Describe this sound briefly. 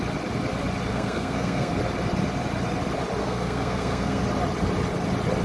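Ferry launch's engine running with a steady low drone.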